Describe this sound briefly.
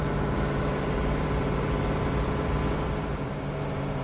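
Dennis RS130 fire engine's engine running steadily while driving, a constant drone heard from inside the cab.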